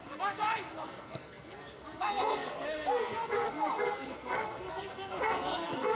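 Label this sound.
shouting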